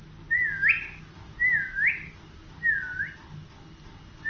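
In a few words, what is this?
parrot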